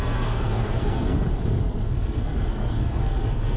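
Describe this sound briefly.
Steady low rumble of riding a bicycle with a GoPro HERO 12: wind and road vibration on the camera's microphone.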